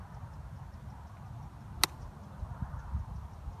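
A golf iron strikes a ball in a one-handed chip shot: one short, crisp click about halfway through. Under it runs a steady low rumble.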